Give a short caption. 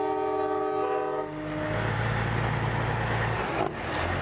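Semi-truck multi-tone air horns sounding two long chords.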